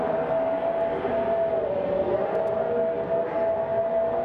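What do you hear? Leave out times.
HO-scale model freight train running past.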